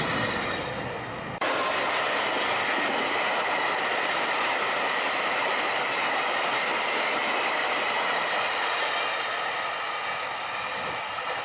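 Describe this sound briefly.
Freight train hauled by an EF210 electric locomotive.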